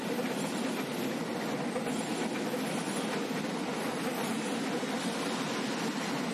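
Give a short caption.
Passenger train coaches rolling past at close range: a loud, steady rumble of steel wheels on the rails. After about two thirds it eases off, with a few sharp clicks.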